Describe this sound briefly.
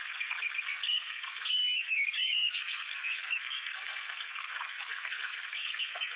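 Small birds chirping and singing at intervals over a steady trickle of running water.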